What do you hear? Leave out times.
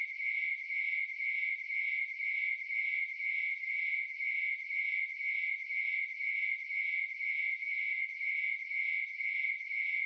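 Crickets chirping in an even, unbroken rhythm at one high pitch.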